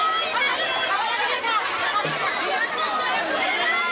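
Large crowd of people all talking at once, a loud, steady babble of many overlapping voices.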